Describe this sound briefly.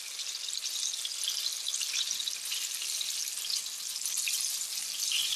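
Flour-coated jackfruit pieces shallow-frying in hot oil: a steady crackling sizzle.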